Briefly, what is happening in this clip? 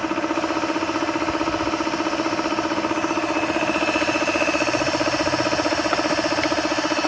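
Homemade air compressor running: a small electric motor belt-driving a compressor pump, giving a steady whine.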